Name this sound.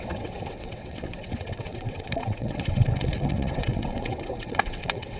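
water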